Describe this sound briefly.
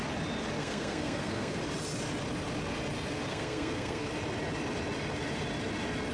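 A long freight train of tank cars, boxcars and covered hoppers rolling past at steady speed, its steel wheels clacking over rail joints, with high wheel squeal now and then.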